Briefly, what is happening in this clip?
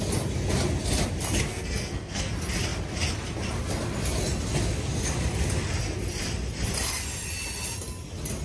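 Freight train of a lumber train rolling by with a steady rumble and irregular clanks and clicks from wheels and cars on the rails.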